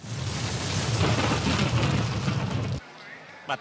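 A loud rumbling burst of noise lasting about three seconds, which cuts off suddenly.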